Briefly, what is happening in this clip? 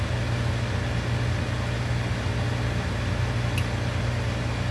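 Pot of chicken soup boiling under a glass lid on an electric stove: a steady low rumble and hum with no breaks.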